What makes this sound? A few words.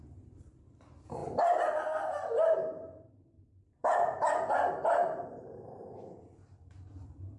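dog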